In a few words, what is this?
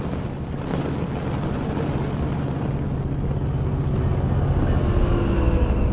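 rain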